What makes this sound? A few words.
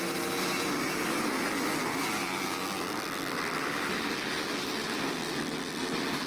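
dirt bike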